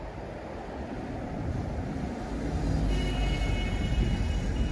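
A heavy vehicle going by: a low rumble swells about three seconds in, joined by a high, steady squeal.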